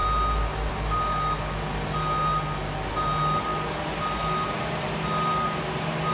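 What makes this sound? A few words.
reversing alarm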